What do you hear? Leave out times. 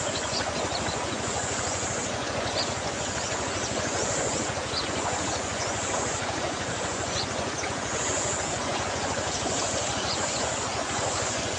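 Steady rush of river water flowing over a shallow run.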